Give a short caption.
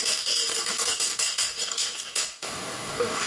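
Cream being whipped in a glass bowl.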